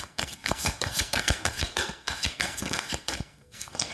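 A tarot deck being shuffled by hand: a quick run of short card clicks and slaps that stops shortly before the end.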